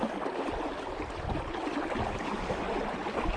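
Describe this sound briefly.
Steady rushing of a flowing brook.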